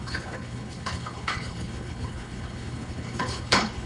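Metal tongs stirring diced guanciale in a frying pan, with a few clicks and scrapes against the pan, the loudest near the end. A gentle sizzle of the rendered fat runs under it, with a steady low hum.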